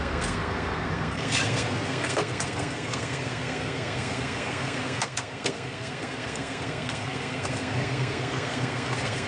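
Steady outdoor city traffic noise, with a few sharp knocks about two and five seconds in.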